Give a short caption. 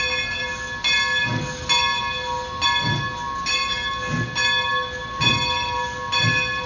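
Steam locomotive No. 40 of the New Hope & Ivyland rolling slowly in with its bell ringing steadily in regular strokes.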